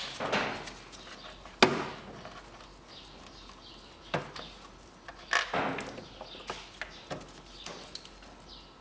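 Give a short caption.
Scattered clicks, knocks and short scraping noises of a hand tool and plastic air-intake parts being handled in a car's engine bay while a hose clamp is loosened.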